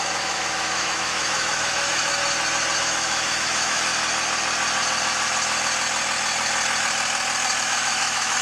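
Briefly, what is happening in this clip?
The Cummins 5.9-litre inline-six turbo-diesel of a 1999 Dodge Ram 3500 idling steadily.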